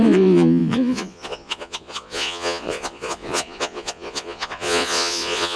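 A drawn-out hummed 'mmm' of enjoyment that falls in pitch and ends about half a second in, then close-up chewing of cooked octopus: rapid wet smacking and clicking of lips and mouth.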